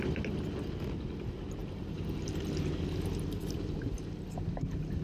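Sailboat's engine running steadily at low revs in reverse, pulling back against the anchor to set it, with faint water sounds along the hull and a single knock near the end.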